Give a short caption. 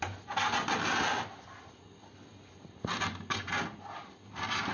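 Sewing-machine needles in a circle cutter scraping round a sunmica laminate sheet to score out a circle, in uneven rasping strokes with a few louder ones.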